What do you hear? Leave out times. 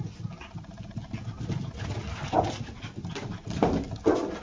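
Toy poodle puppies playing.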